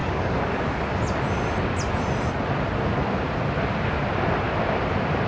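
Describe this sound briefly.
Senpiro Falls waterfall rushing in a steady, unbroken wash of water noise, with a few faint high chirps now and then.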